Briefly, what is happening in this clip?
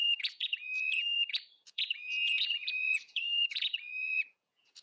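A prenjak, a small Indonesian warbler, singing loud, rapid bursts of repeated shrill chirps.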